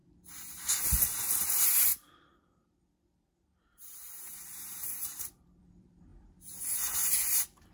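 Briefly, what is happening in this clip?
Five bursts of compressed air from a can of air duster through a thin red extension straw, hissing as they blow grime out of a small caged ball bearing from a knife pivot.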